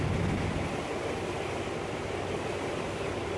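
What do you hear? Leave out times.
Steady rush of wind and water aboard a ship underway.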